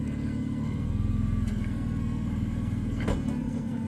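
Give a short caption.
Toyota LandCruiser 100 Series four-wheel drive crawling slowly over a deep rut.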